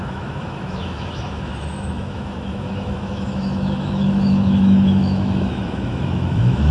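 Vehicle traffic crossing the road bridge overhead: a steady low drone that swells about halfway through and peaks near the end as a vehicle passes, its pitch bending.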